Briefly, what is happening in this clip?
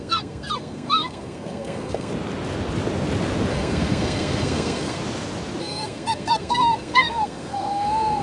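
A dog whining and whimpering in short, high cries that bend up and down, in clusters.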